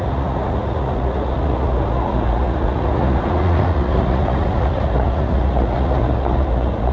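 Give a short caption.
Steady low rumble of outdoor ambience.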